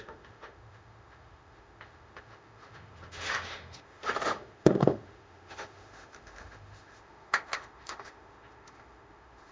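Aviation snips cutting sheet-metal roof eave trim: a few sharp crunching snips about three and a half to four and a half seconds in, the loudest about four and a half seconds in, with scattered small metal clicks later.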